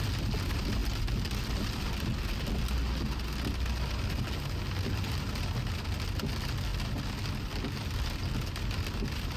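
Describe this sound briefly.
Steady rumble and hiss of a car driving through rain on a wet road, with no separate events standing out.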